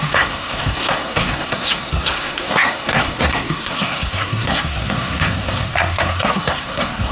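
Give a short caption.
Ground meat and diced onion sizzling in a nonstick frying pan while a plastic spatula stirs and breaks up the meat, with irregular scraping strokes against the pan.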